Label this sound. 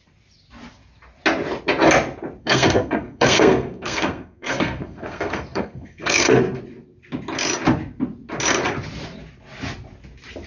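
ratchet wrench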